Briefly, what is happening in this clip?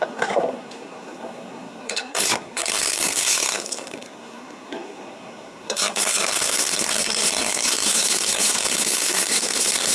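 Stick (manual arc) welding on steel box section. The electrode is struck in a few short bursts.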